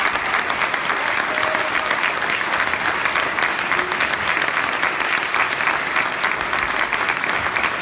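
Concert audience applauding steadily at the end of the show, many hands clapping at once without a break.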